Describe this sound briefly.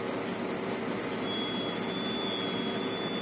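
Steady machinery hum and air rush of a container ship underway, heard from the ship. A faint thin high whine runs through it.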